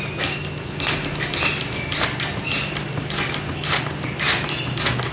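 DOMS retractable eraser rubbed hard back and forth over pencil shading on paper: a run of irregular short scratchy strokes. A steady low hum lies underneath.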